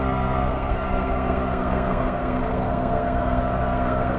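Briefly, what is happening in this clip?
Yamaha YZF-R125's 125 cc single-cylinder four-stroke engine running at a steady cruise in a high gear, with no change in pitch, heard from the rider's seat over a low rush of wind.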